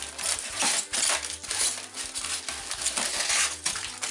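Bubble wrap and packing paper rustling and crinkling in irregular bursts as hands pull a plastic-wrapped bonsai pot out of a cardboard box.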